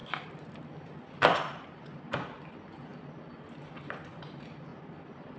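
Raw chicken being cut with a kitchen knife on a plastic cutting board: about four short sharp knocks, the loudest about one and a half seconds in.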